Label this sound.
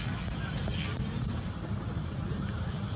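football kick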